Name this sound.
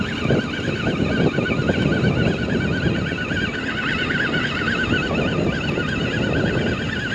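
fishing reel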